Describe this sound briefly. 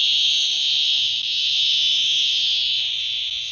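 Periodical cicada buzzing while held in the hand, the protest buzz of a handled cicada.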